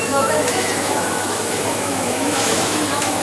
Poznan, Batorego housing estate, Tesco supermarket - cooler repair
two repair man working on a broken cooler. hiss coming out of cut pipes. tools clanks. shoppers, cash registers.